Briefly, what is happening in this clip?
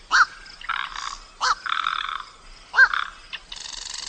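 Frogs croaking: many short, repeated croaks.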